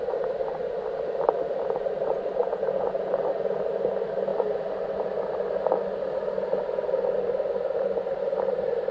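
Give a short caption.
Underwater ambience picked up through a submerged camera.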